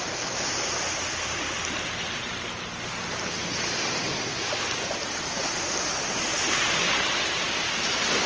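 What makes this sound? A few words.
waves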